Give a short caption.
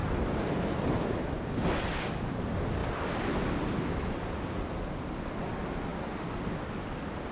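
Ocean surf breaking against a rocky shoreline and washing back, the rush of water swelling and ebbing.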